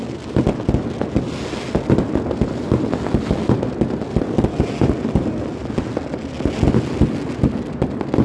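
Many fireworks and firecrackers going off at once, a dense irregular crackle of pops and bangs with no pause. A woman gives a short shout right at the start.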